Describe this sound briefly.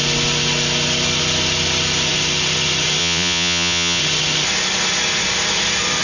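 Large sawmill band saw running and cutting through a big teak log, a loud, steady machine noise.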